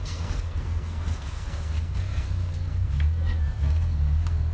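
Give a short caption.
Wash mitt rubbing over a soapy car body panel in short wet scrubbing rustles, over a steady low rumble.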